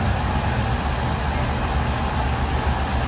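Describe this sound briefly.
Flex XFE 7-12 80 three-inch polisher running at an even speed with an orange foam cutting pad, working coarse cutting compound into clear coat: a steady motor whir with an even hiss that does not change.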